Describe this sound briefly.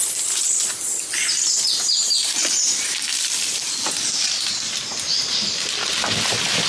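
Forest ambience.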